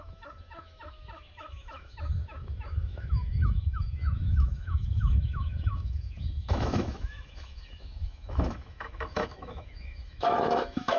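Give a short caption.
A domestic turkey gobbling several times, each gobble a quick rattling run of notes, over a low rumble.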